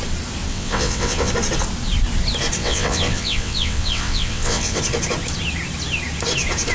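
A coin scratching the latex coating off a scratch-off lottery ticket in short bursts of strokes. Between the bursts comes a run of faint, high whistled notes, each falling in pitch, repeated several times.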